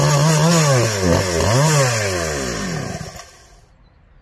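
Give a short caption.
A Husqvarna 365 SP, a ported 65 cc two-stroke chainsaw, is revved in a few quick blips.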